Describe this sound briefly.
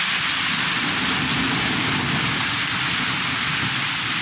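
Heavy rain falling, a dense steady hiss with a low rumble underneath.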